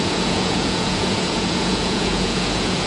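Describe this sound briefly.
Steady, continuous mechanical din of a PP hollow corrugated sheet extrusion line running, with a constant low hum and a thin high whine.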